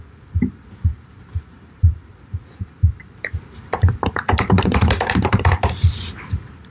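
Typing on a computer keyboard: a few scattered soft taps, then a quick run of keystrokes from about three and a half to six seconds in.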